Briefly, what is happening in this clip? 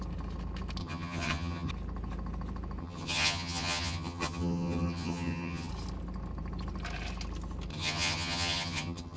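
Steady low hum inside a car's cabin, with bursts of rustling, handling noise and chewing as food is eaten and a plastic soda bottle is handled.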